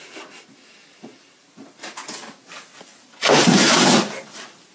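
A cat's jump ending in a loud clatter lasting about a second, about three and a half seconds in, after light rustling and scratching.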